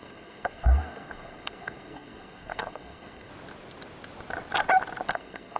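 Underwater knocks and clicks heard through the camera housing as a spearfisher moves with a loaded speargun: one heavy knock with a deep thump about half a second in, a few light clicks later, and a quick cluster of sharp clicks near the end.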